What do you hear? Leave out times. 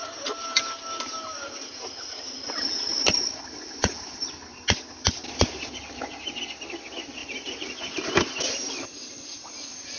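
Outdoor insect chorus: a steady high trilling drone runs throughout.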